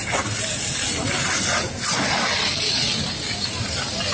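Water from a fire hose spraying onto a burning truck, a steady hiss of spray and steam that grows louder for a moment about two seconds in.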